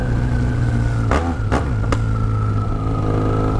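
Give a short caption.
BMW R1200GS boxer-twin engine running under way.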